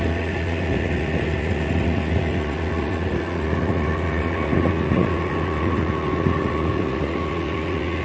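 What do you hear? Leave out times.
Speedboat engine running steadily at full throttle while the boat is under way, with wind noise over it.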